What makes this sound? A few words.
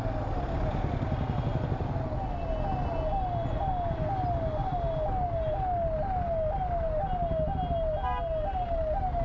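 siren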